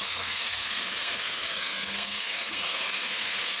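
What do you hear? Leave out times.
Ginger-garlic paste frying in hot oil with cumin seeds in an aluminium karahi, sizzling hard while being stirred with a spoon.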